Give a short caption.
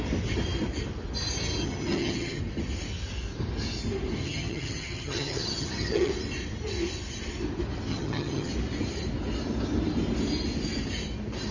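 Freight cars of a passing train rolling by at close range: covered hoppers, a gondola and centerbeam flatcars loaded with lumber. Their steel wheels on the rails make a steady rumble.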